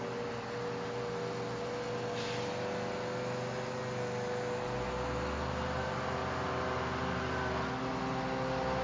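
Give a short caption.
M977 HEMTT 8x8 military truck's diesel engine running as the truck drives closer.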